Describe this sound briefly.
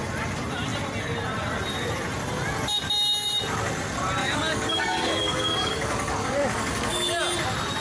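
Street crowd chatter over traffic noise at a jammed road junction.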